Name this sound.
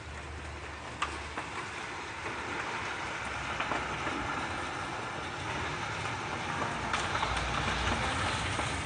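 rain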